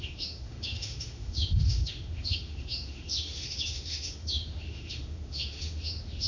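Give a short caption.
Birds chirping.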